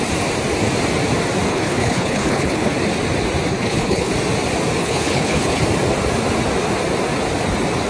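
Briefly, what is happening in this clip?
Small ocean waves breaking and washing up onto a sandy beach: a steady rush of surf that swells and eases gently.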